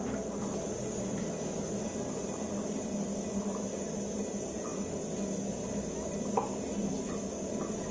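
Aluminium pot of potatoes boiling, a steady bubbling hiss, while boiled beans and maize (githeri) are scraped off a plate into the water with a wooden spoon. This gives a string of light clicks and taps in the second half, the sharpest about six and a half seconds in.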